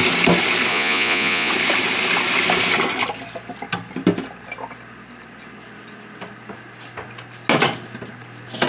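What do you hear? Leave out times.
Tap water running into a stainless-steel saucepan holding a chicken breast.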